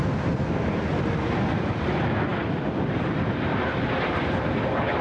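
Steady rushing jet noise from a formation of BAE Hawk T1 jets flying past, with a faint steady whine.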